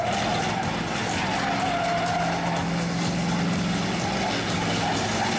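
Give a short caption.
Mercedes-Benz race truck's diesel engine revving hard, its note rising and falling, as the tractor unit spins in circles with its tyres skidding on wet pavement.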